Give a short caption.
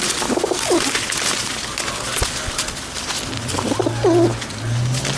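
Feral rock pigeons cooing in low, drawn-out notes several times, with two stretches of wing flapping and scuffling as they crowd in to feed from a hand.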